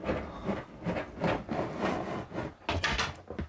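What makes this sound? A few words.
steel cable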